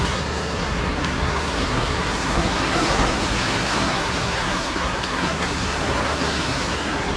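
Sea waves washing against the rocks at the foot of a cliff, a steady rushing wash, with wind rumbling on the microphone.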